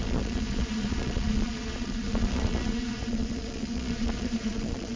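Quadcopter motors and propellers humming steadily as heard from the onboard camera, one held pitch with a fainter overtone above it, over a low rumble of wind on the microphone.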